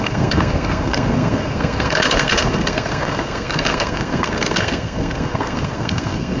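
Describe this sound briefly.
Mountain bike riding over a dirt singletrack: a steady rumble of tyres on the ground, with the bike's chain and frame rattling and clicking in short clusters over bumps.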